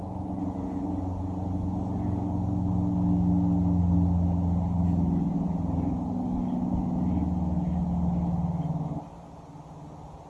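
A low, steady droning hum of several held tones that swells slightly and then cuts off about nine seconds in.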